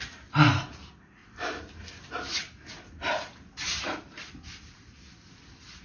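A man's sharp, forceful breaths out from exertion as he does crunches, about five in quick succession after a short voiced grunt about half a second in.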